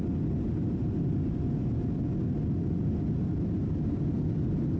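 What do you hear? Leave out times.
Steady cabin noise of a Boeing 787 airliner: an even low rumble of engines and airflow with a faint steady hum above it, unchanging throughout.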